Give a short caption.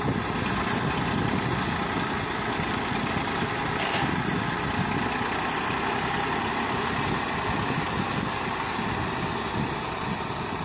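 Massey Ferguson diesel tractor engine idling steadily.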